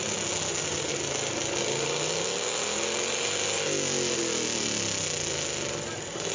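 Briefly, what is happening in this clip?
Modified garden tractor engine running hard while pulling a weight-transfer sled.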